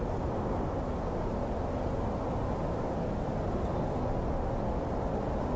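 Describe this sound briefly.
Low, steady rumble of a glacier's calving face breaking apart and huge icebergs rolling over, with no distinct cracks standing out.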